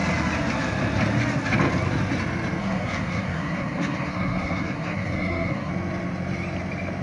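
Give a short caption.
Tractor engine pulling a trailer loaded with chopped maize.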